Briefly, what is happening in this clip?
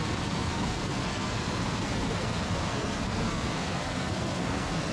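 Triberg Falls, a tall cascading waterfall, rushing in a steady, even roar.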